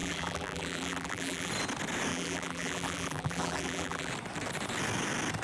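Outdoor garden ambience: a steady noisy hiss across all pitches, with a few faint, short high bird chirps, about half a second and one and a half seconds in.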